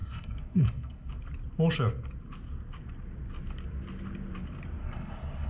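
A man chewing a mouthful of rehydrated chicken curry with crunchy cabbage, broccoli and cauliflower: soft, faint chewing noises. A short hum comes about a second in and one spoken word about two seconds in.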